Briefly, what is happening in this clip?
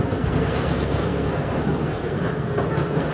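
Steady low background rumble with hiss, with no distinct events.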